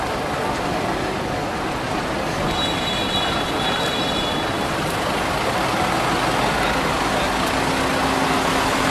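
Street traffic: motor vehicles passing in a steady wash of road noise, with an engine hum that grows louder past the middle and eases near the end. A brief high-pitched tone sounds about two and a half seconds in.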